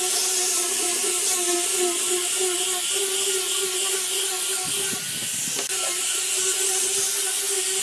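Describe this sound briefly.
Angle grinder with a sanding disc running and sanding wooden boards: a steady high whine over a loud hiss of abrasion.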